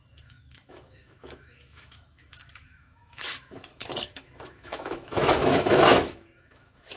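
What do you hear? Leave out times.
Scraping, knocking and clatter of a smart TV being taken apart by hand.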